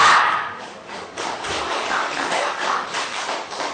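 A jumping kick smacks a handheld taekwondo kick paddle with a shout, as one sudden loud burst at the start. From about a second in comes a couple of seconds of irregular knocks and shuffling.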